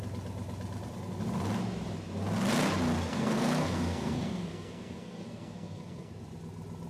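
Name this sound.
car engine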